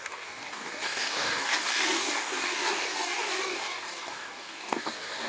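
Running river water: a steady rushing that swells for a few seconds and then eases, with a few faint knocks near the end.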